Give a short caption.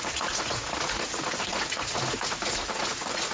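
Heavy rain: a dense, steady patter of raindrops.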